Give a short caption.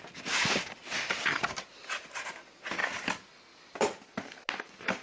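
Cardboard box being handled and opened by hand: irregular scrapes, taps and rustles as flaps are lifted and an inner cardboard box is slid out, with quieter pauses between.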